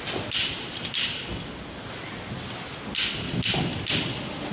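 Five sharp metallic clicks from the muzzle-loading-era gun's firing mechanism, two about half a second in and three more a couple of seconds later, without the gun going off: a misfire.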